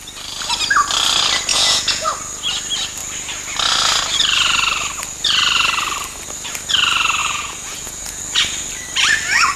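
Yellow-rumped caciques calling at a nesting colony: a scatter of short chirps and clicks, then three longer harsh calls about a second and a half apart, each falling slightly in pitch, and more quick chirps near the end.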